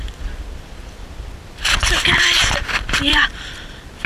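Knocks and rubbing from a handheld action camera being handled close to its microphone, loudest about two seconds in, over a low rumble. A man's voice comes in near the end.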